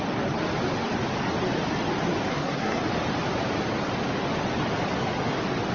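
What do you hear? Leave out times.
Steady rush of a river waterfall pouring over rock slabs into a pool.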